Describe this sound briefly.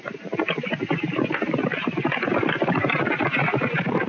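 Horses galloping, a fast, dense clatter of hooves.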